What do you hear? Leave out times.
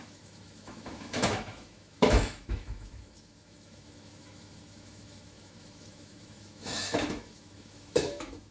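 Several knocks and clatters of pots and kitchen utensils.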